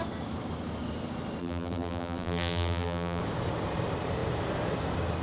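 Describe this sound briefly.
Heavy off-road trial truck's diesel engine running and revving, its pitch climbing and dropping.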